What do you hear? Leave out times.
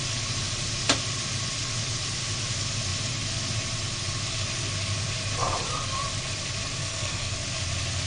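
Sliced onions frying in hot oil in a wok.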